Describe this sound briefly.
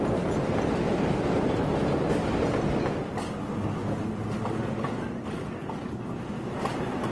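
Vintage subway trains running on elevated track, the steel wheels clicking over rail joints.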